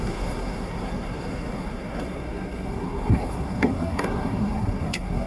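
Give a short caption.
Audi A5 coupé door being opened.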